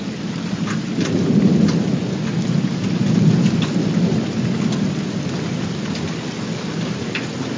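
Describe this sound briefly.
Thunderstorm: steady rain with drops ticking close by, under rolling thunder.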